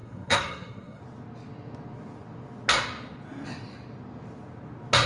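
Deadlift barbell loaded with 315 lb of iron plates set down on a rubber gym mat between reps: three sharp clanks, each with a short ringing tail, about two and a half seconds apart.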